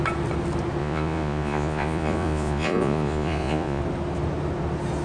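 Scattered light clicks and knocks of a brake caliper with new pads being worked over a front disc rotor as it refuses to seat, with one louder clunk a little past the middle, over a steady hum.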